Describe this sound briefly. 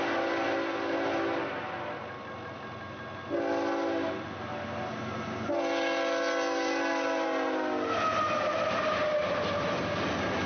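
BNSF freight locomotive's air horn sounding three blasts, long, short, long, as it approaches.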